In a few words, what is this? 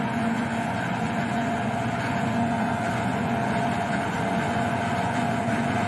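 forage harvester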